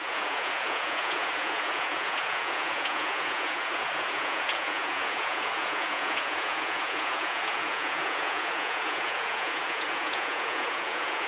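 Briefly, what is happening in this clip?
Heavy tropical rain pouring steadily, a dense even hiss.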